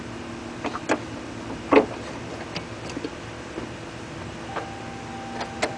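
A few scattered light clicks and ticks, the loudest about one and a half seconds in, over a faint steady hum.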